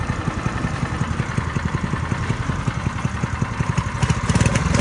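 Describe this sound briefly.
Used Kubota GS160 single-cylinder petrol engine test-running: a steady low hum.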